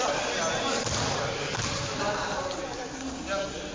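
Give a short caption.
A handball bouncing and slapping on a sports hall's wooden floor, mixed with players' running footsteps and shouted calls, all echoing around a large hall.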